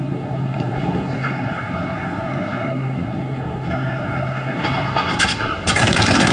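Engine start on a Bf 109 E-3's Daimler-Benz DB 601 inverted V12: a steady hum from the starter as the propeller is turned over, a few sharp pops about four and a half seconds in, then the engine fires with a loud burst about five and a half seconds in that fades within a second.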